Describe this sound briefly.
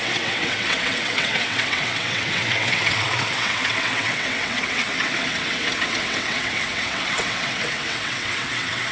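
N gauge model train running along the track, heard from a camera riding on board: a steady whirring rattle from the motor and the wheels on the rails.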